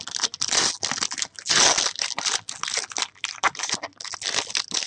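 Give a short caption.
Foil trading-card pack wrappers being torn open and crumpled by hand: a dense crinkling crackle.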